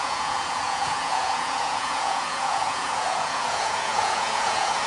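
Handheld hair dryer running steadily: a constant rush of blown air with a mid-pitched hum.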